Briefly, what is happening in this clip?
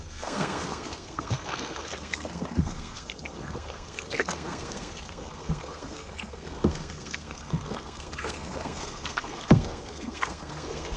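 Kayak under way on a river: paddle splashes and water lapping and slapping at the hull, with irregular small splashes and knocks.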